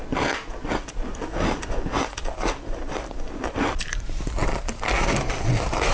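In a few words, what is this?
ice chewing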